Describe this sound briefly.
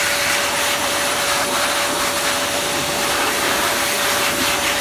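Pet grooming blower dryer running steadily through its hose nozzle: a constant rush of air with a steady whine, blowing dry a wet parrot's feathers.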